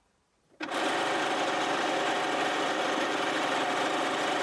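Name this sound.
sewing machine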